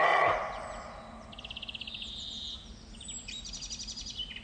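Small songbirds singing a series of high, fast trills, one after another. A single short, loud sound comes about a third of half a second in.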